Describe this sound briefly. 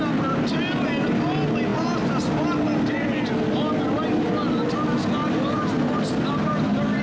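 A field of NASCAR Camping World Series race trucks running laps on a dirt oval, their V8 engines blending into a loud, steady drone, heard from the grandstand with spectators talking nearby.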